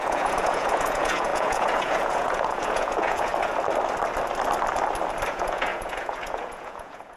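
Roadside street ambience at night with vehicles passing: a steady noisy hiss dotted with many small clicks and clatter, fading out near the end.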